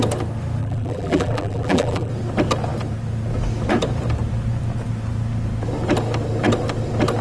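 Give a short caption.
Electric sewing machine stitching slowly, zigzag-stitching a conductive thread onto a ribbon: a steady motor hum with irregular sharp clicks of the needle and feed.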